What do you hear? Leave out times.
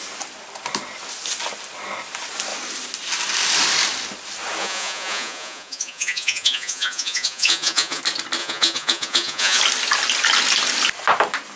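Brush scrubbing a rusty steel hammer head in soapy water in a stainless steel tray, loosening rust after an antirust soak.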